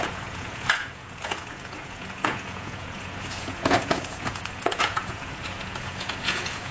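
Thick chilli sambal paste with coconut milk simmering in oil in a steel wok, cooked until the oil has separated; bubbles pop and spit in scattered sharp crackles over a low steady hum.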